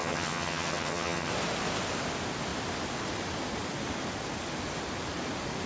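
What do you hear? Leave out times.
Steady rushing of water from a mountain stream, an even, unbroken hiss.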